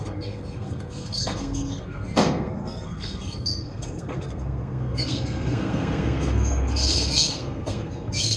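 Plastic clicks, rustles and rattles from handling a ring light and a tripod's plastic phone-holder mount while fitting them together, with one sharp knock about two and a half seconds in. A steady low hum sits underneath.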